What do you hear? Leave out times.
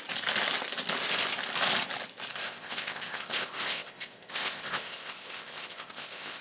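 Crisp crunching and paper crinkling from a crispy bagel and its wrapping being handled and eaten, in uneven bursts with a few short pauses.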